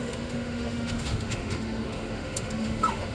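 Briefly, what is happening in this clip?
Tractor engine running steadily, heard from inside the cab.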